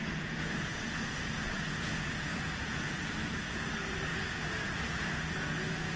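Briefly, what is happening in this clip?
Apple sorting line running, with Prince apples floating through its water flume: a steady mechanical drone with a constant low hum.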